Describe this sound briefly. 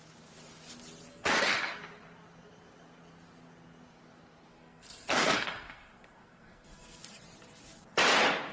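Firecrackers going off one at a time.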